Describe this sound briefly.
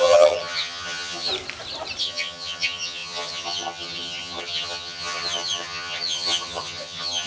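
A flock of chickens calling: many overlapping short, high calls throughout.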